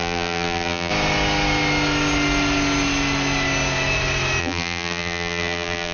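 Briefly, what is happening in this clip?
A Porsche race car's engine heard from inside the cockpit at high revs.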